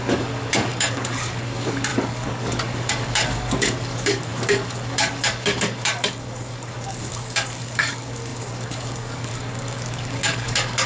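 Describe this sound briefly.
Hotteok dough sizzling in hot oil on a flat steel griddle, with a steady low hum underneath.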